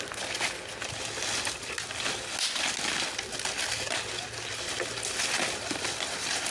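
Leafy branches and dry leaf litter rustling and crackling as they are handled, with scattered light snaps; one sharp click about two seconds in is the loudest.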